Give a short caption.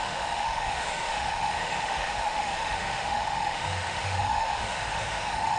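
Hand-held electric hair dryer running steadily, blowing air at close range with a constant whirring hum.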